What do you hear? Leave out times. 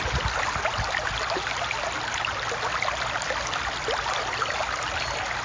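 Aquarium water trickling and bubbling steadily, with many tiny pops and a low hum underneath.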